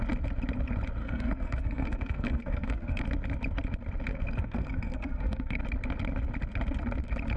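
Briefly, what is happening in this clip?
Redcat Racing RC stadium truck's motor running hard as the truck drives over grass and leaves, close to the motor, with the rattle and knocks of the chassis and tyres on rough ground.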